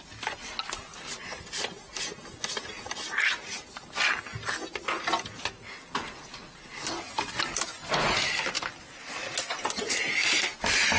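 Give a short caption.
Irregular clicks, knocks and scraping as gloved hands feed and work a thin cable in a sink drain pipe, with a few sharper knocks standing out.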